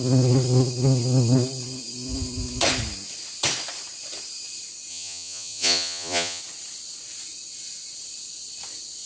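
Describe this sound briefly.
Forest insects, crickets and the like, buzzing steadily and high-pitched, with a handful of sharp clicks and snaps scattered through.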